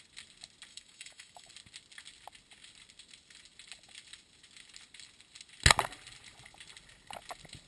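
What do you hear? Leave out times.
Underwater sound through a GoPro's waterproof housing: a faint, steady crackling of small clicks.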